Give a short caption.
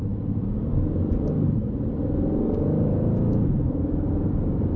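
Aston Martin Vantage's 4.0-litre twin-turbo V8 engine and exhaust driving under load, a steady low running note with several rising climbs in pitch as the car accelerates.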